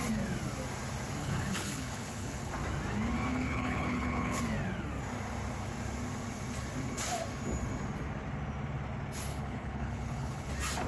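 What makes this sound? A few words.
dump truck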